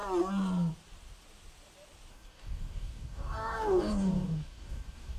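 Siberian tiger calling twice, about three seconds apart; each call lasts about a second and drops in pitch at its end.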